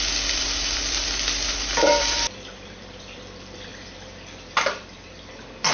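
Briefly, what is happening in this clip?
Chopped tomatoes and green chillies sizzling hard in a frying pan on high heat.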